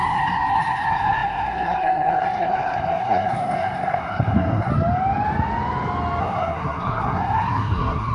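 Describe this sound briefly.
Fire engine siren on a slow wail: the pitch climbs quickly.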